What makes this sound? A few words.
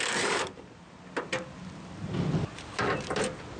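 impact driver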